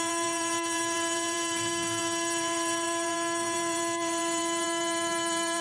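High-speed spindle of a small CNC milling machine whining steadily as a fine end mill cuts into a brass plate: one steady high-pitched tone with overtones, with a couple of faint ticks.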